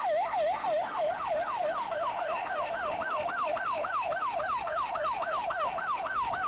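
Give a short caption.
Ambulance siren on a fast yelp.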